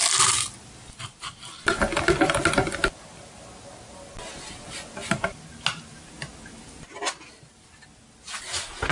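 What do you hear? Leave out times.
Close-up kitchen preparation sounds: an egg being separated into a ceramic bowl and a silicone whisk stirring a thick chocolate mixture, with swishes and scattered clicks.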